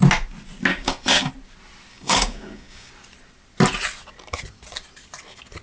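Cardstock and double-sided tape being handled on a desk: a series of short, sharp paper rustles and tearing sounds, most of them in the first half.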